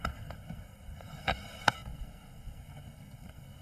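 Handling noise from plugging in a laptop's charger: a few scattered clicks and knocks over a faint steady hiss, the sharpest click a little under two seconds in.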